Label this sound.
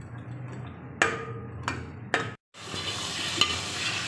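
frying food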